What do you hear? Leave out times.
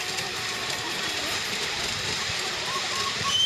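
Miniature live-steam locomotive's whistle.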